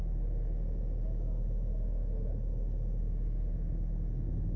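Engine running steadily: a loud, low, even drone at one unchanging pitch.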